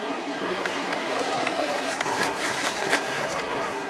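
Steady low background noise with scattered light clicks and taps from handling the camera and the plastic bulb socket.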